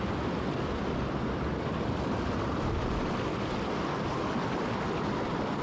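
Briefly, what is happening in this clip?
Small creek running over rocks in a shallow riffle: a steady rush of flowing water.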